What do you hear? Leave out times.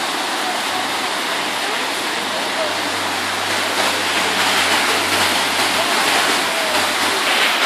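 Flooded river after heavy rain rushing and churning through its concrete channel under a bridge: a steady, unbroken noise of fast floodwater.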